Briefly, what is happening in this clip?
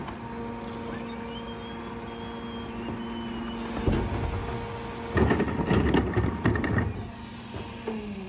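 Rear-loader garbage truck's diesel engine running up to speed and dropping back several times to drive the packer hydraulics. Loud clanks and bangs of plastic carts being tipped and knocked against the hopper.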